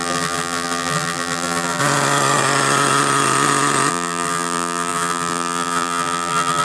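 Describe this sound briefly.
HPI Trophy 4.6 Truggy's small nitro engine ticking over steadily on its first short run, not yet broken in: an even buzzing idle that holds one pitch.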